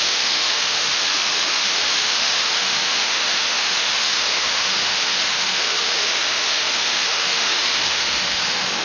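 Firework fountains on a fireworks-laden cart spraying sparks together: a steady, dense hiss with no separate bangs.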